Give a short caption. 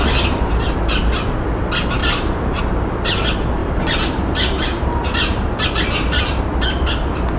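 Songbirds chirping outdoors.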